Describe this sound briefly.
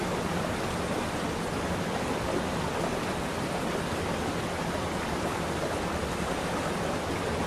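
Waterfall and shallow river rapids: a steady, even rush of falling and flowing water.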